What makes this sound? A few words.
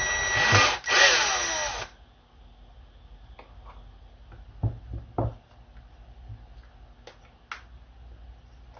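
electric screwdriver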